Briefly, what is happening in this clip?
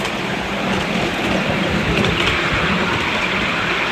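Miniature ride-on railway train running along the track: a steady rumble of wheels on the rails, with now and then a sharp click.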